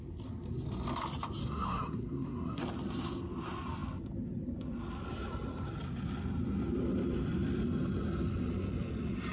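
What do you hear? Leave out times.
1/18-scale Hobby Plus CR18-P Evo Pro RC rock crawler working its way over boulders: the small electric drivetrain whines and rises and falls with the throttle while its tyres and chassis scrape and click on the stone. A steady low rumble sits underneath throughout.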